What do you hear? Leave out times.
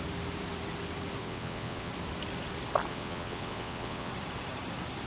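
Steady, high-pitched chirring of a night chorus of crickets that runs on without a break.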